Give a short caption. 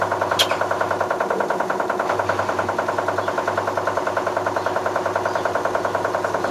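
LG F1222TD direct-drive washing machine running steadily, with a motor whine over a low pump hum.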